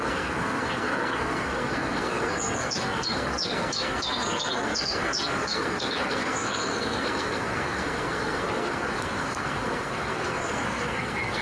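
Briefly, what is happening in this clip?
Small songbirds singing, with runs of quick high chirps and whistled notes over a steady background hiss.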